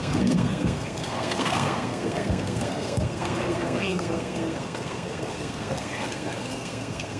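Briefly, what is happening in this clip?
Cutting horse's hooves scuffing and thudding in soft arena dirt as it stops and turns to hold a calf.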